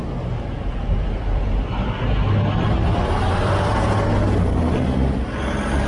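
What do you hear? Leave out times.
City street traffic.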